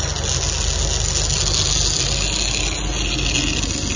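Sportfishing boat's engine running steadily under way at trolling speed, a low even drone over the rush of the churning wake and wind.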